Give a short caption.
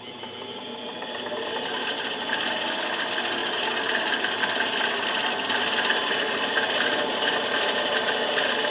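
Small benchtop metal lathe spinning a titanium ring while a handheld rotary tool sands its surface.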